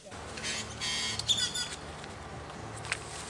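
Roadside street noise: a steady hum of traffic with voices in the background, and a brief high chirp or squeak near the middle.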